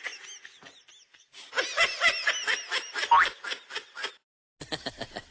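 Laughter in two long runs of quick, repeated "ha-ha" pulses, with a brief gap between them.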